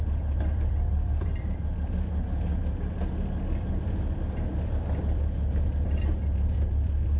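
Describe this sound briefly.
Alishan Forest Railway narrow-gauge diesel locomotive running steadily as it rolls along the track, a continuous low engine hum.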